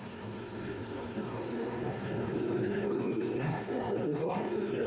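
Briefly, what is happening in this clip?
A steady, high-pitched chorus of crickets chirping, with faint voices of people talking nearby.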